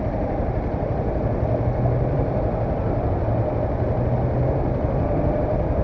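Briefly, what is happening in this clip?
Honda CBR300R's single-cylinder engine idling steadily.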